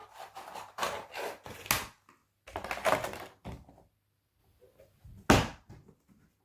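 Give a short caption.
Hard plastic tool case being handled: the clear lid of a Milwaukee screwdriver set's case clattering and knocking as it is closed over the screwdrivers.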